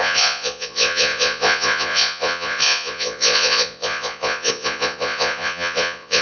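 Metal spoon knocking and scraping against the bottom of a stainless steel saucepan, bruising whole spices such as cinnamon sticks, peppercorns and cloves. The clinks come a few times a second, unevenly, with sharper knocks about half a second and two and a half seconds in.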